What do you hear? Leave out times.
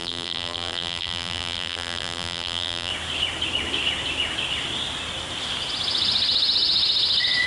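A faint outdoor chorus of small animal calls.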